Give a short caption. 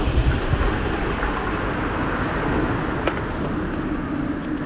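Wind buffeting a handlebar-mounted microphone on a moving bicycle, with tyre rumble on asphalt.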